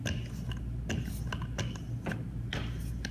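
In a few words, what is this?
rolling pin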